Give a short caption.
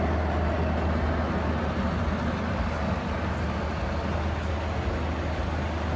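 Steady cockpit noise of a Boeing airliner in cruise: a constant rush of air over the flight deck with a strong low hum underneath.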